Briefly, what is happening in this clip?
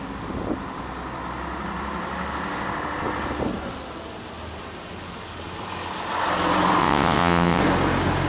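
Vintage diesel trucks driving past one after another, each engine swelling in loudness as it nears and passes.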